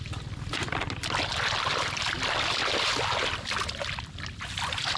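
Shallow water splashing and sloshing irregularly, with sharp little splashes throughout and a steady low rumble underneath.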